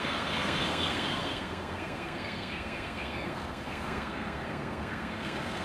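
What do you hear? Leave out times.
Surf washing steadily on a beach.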